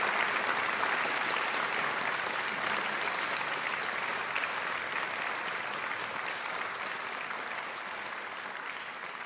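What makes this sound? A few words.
applause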